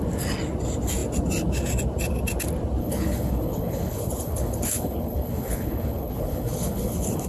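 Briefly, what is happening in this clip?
The 420HC steel blade of a fixed-blade clip point hunting knife shaving thin curls off a wooden stick to make a feather stick. Repeated short, light scraping strokes, irregularly spaced.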